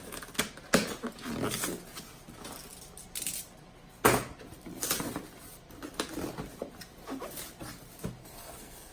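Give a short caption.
A cardboard shipping box being cut and opened by hand: a blade slitting packing tape and the flaps pulled back, giving irregular knocks, scrapes and cardboard rustles.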